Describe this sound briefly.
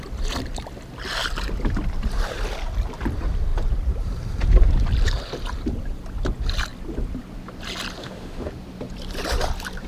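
Wind on the microphone and choppy water sloshing against the side of a fishing boat.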